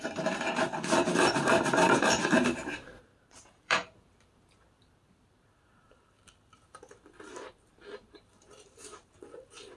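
Table knife sawing through the crisp breaded crust of a large fried pork cutlet: a dense scraping rasp of quick strokes for about three seconds. A single sharp click follows about four seconds in, then faint small clicks and rustles.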